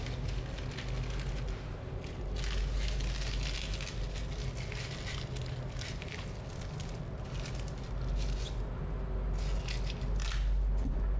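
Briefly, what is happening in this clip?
Hands rustling and crinkling a bunch of wet, long green leaves as they are shaken, folded and knotted into a bundle.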